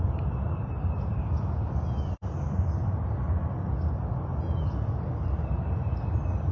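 Outdoor ambience: a steady low rumble with faint bird chirps now and then. The sound cuts out for an instant about two seconds in.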